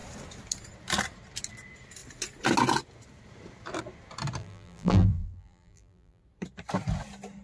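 Keys jangling and clicking in a car cabin, with a heavy thump about five seconds in. At the very end the 2015 Maruti Suzuki Swift ZDI's 1.3-litre four-cylinder diesel is started with the push-start button and settles into a steady run.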